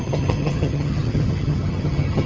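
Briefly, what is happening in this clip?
Tank cars of a speeding petroleum freight train rolling past close by.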